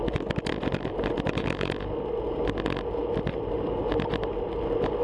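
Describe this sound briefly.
Wind rushing over a bike-mounted GoPro and road rumble from a bicycle at speed, with a steady clatter of knocks as the camera shakes on its mount over rough road surface.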